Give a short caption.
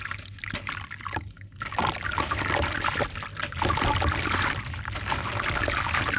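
Hands sloshing and squeezing lumps of wet white sand in a basin of water, the crumbling sand trickling and splashing back into the water, with a few brief breaks.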